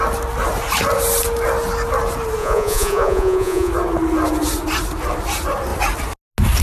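A dog whining: one long, thin whine held at a steady pitch, then sliding lower about halfway through, with a few short sharp sounds scattered through it.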